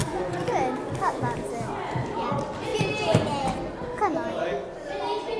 Efford Walk Two: In church - In church